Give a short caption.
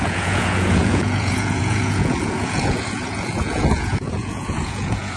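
Light aircraft's propeller engine running with a steady low drone, with wind buffeting the microphone.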